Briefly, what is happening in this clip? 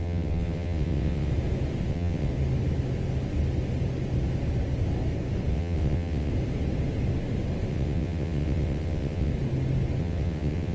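Steady engine and airflow noise inside the economy cabin of a Boeing 747-8, its GEnx-2B engines running, with a constant low hum and no change in level.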